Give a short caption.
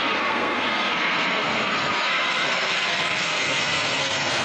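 Twin-engine narrow-body jet airliner on final approach, engines running as it passes low overhead.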